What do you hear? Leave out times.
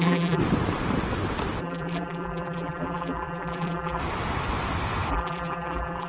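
Sea waves surging and washing in, swelling and fading in slow waves.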